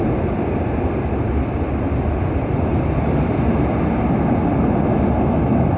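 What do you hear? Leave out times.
Airbus A330-300's twin Rolls-Royce Trent 700 jet engines as the airliner descends on final approach, lands and rolls out along the runway.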